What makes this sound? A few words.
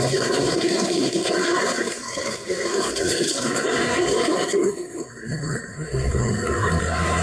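water tap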